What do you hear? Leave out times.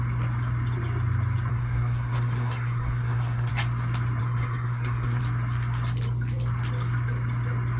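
Trail camera recording: a steady low electrical hum under even hiss, with a few faint scattered ticks or drips.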